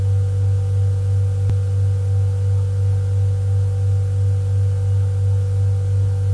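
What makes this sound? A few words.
hum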